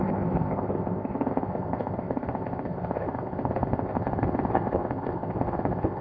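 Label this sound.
truck engine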